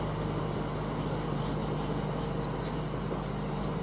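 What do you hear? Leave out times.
Heavy diesel engine of earthmoving machinery running steadily at a constant pitch, with a few faint sharp clicks.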